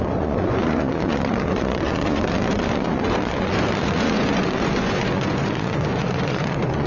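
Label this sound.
rocket engine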